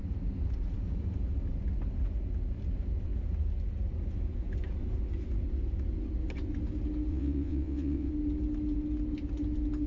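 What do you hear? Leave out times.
Airliner cabin noise inside an Airbus A320neo: a steady low rumble.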